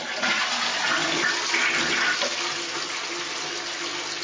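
Toilet flushing through a newly fitted Fluidmaster dual-flush valve: water rushes into the bowl as soon as the push button is pressed and keeps running steadily. A faint steady tone joins in about one and a half seconds in.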